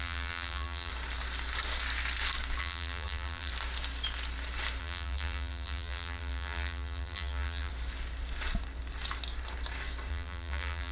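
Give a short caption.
Frozen okra, just added to onions in hot oil in a wok, frying with a steady sizzle, with the scrapes and taps of a spatula as it is stirred.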